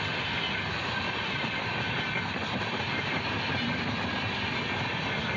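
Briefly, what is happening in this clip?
WDP4B diesel locomotive running past with a deep engine hum.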